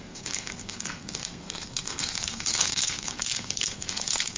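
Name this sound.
plastic bag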